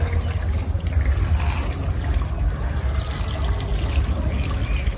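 Water trickling and splashing at the pond's edge over a constant low rumble.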